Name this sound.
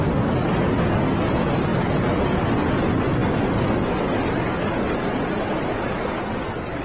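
ambient noise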